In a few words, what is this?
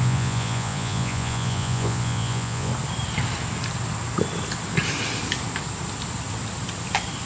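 drinking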